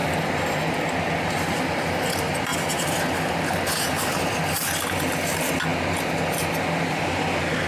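Tin toy motorcycle being handled and turned over: a few light metallic clicks and clinks from its tin body and seized wind-up mechanism, over a steady low hum.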